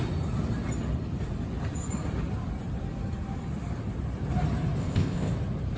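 Intermodal freight train's well cars rolling past: a steady rumble of steel wheels on rail, with a few sharp clanks.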